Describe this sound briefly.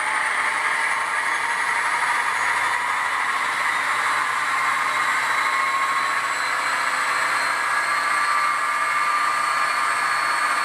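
ESU LokSound sound decoder in an HO-scale EMD SD45 model, playing the 20-cylinder EMD 645 prime mover through the model's small speaker. It is notching up under load as the locomotive pulls against a pull meter.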